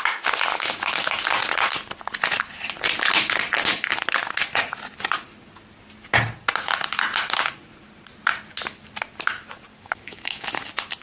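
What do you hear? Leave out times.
Kinder Joy egg's foil wrapper being crinkled and torn open by hand, in irregular bursts of crackling.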